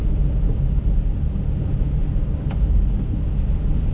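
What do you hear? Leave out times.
Steady low rumble of tyres and road noise heard from inside an Acura MDX SH-AWD driving on a wet road in the rain.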